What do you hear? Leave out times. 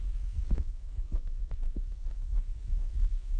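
Wind buffeting a phone's microphone outdoors: a loud, uneven low rumble with frequent knocks and pops.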